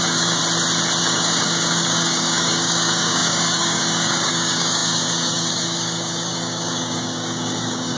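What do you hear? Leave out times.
International Harvester tractor engine running steadily, driving a grinder-mixer through the PTO as it grinds feed.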